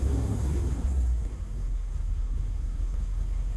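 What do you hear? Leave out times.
A 1977 Corvette's L-48 350 V8 running at idle through its dual exhausts.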